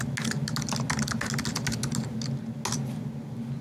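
Computer keyboard keys being typed in a quick run of clicks that thins out near the end, over a faint low steady hum.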